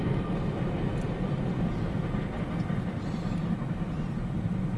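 Steady low rumble of a freight train rolling past, heard from inside a car.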